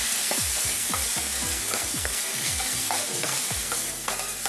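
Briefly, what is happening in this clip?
Metal ladle stirring and scraping a spiced ketchup-and-hot-sauce mixture in a frying pan over a gas flame. The sauce sizzles steadily, with frequent clicks of the ladle against the pan.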